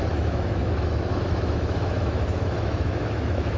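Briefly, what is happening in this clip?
A boat engine droning steadily, mixed with wind and water noise.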